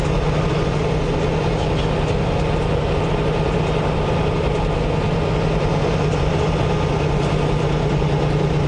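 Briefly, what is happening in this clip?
Semi truck's diesel engine running steadily at highway cruising speed, heard from inside the cab as a constant low drone mixed with tyre and road noise.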